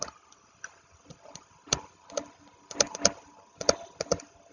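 Stylus tapping on a tablet screen while handwriting: a run of irregular small clicks, several coming close together in the second half.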